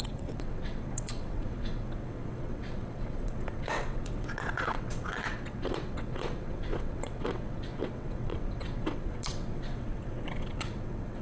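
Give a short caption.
Edible clay disc being bitten and chewed close to a clip-on microphone: sharp crunches and cracks scattered throughout.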